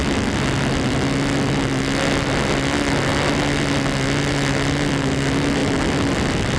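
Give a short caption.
Engine of a control-line (U-control) model airplane running steadily in flight, heard from a camera on the wing, with the pitch wavering briefly now and then.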